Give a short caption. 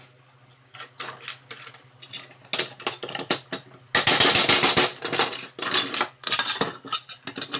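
Metal clinking and scraping as a wrench works a nut down a bolt through a metal plate.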